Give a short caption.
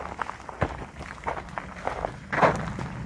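Footsteps walking on a dry dirt track, a slow, uneven run of steps.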